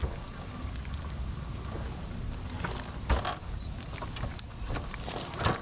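AmySystems R3 power wheelchair driving off a curb of about four and a half inches, over a steady low rumble of wheels and wind. There is a sharp thump a little over three seconds in and another near the end.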